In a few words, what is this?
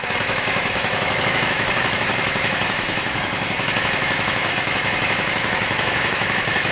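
model glow engine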